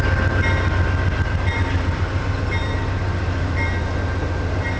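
Amtrak passenger cars rolling past on departure: a steady low rumble of steel wheels on the rails, with a short click about once a second and a faint steady high whine.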